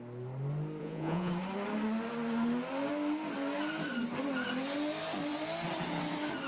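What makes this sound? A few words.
car burnout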